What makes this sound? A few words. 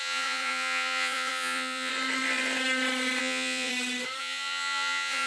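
cast saw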